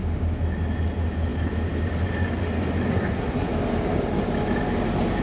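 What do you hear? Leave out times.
Diesel locomotive running with a low engine drone as it hauls slowly along the track.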